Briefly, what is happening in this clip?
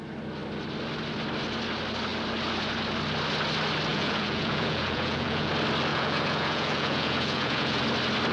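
Ballast-spreading track machine at work: a steady low engine drone with a broad rushing noise over it, as crushed stone ballast is dropped and spread along new rails.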